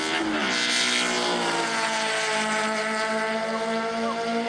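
Two compact race cars, one a Honda Civic sedan, accelerating hard side by side down a drag strip, engines at full throttle. Their pitch drops sharply about half a second in, then holds a steady, slowly climbing note as they pull away.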